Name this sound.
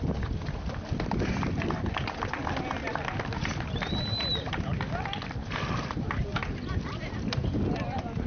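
horse hooves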